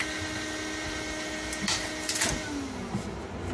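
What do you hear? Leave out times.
Flexible spring-steel build plate pulled off a 3D printer's magnetic bed and flexed to pop the print free.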